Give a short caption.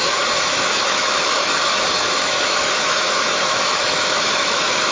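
Bissell SpotClean Pro carpet and upholstery extractor running steadily, its suction motor drawing through the hand tool as it is worked over a fabric car seat.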